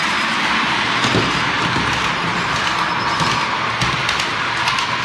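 OO gauge model trains running: a steady whirr of small electric motors and wheels on the track, with one sharp click about one and a half seconds in and a few lighter clicks later.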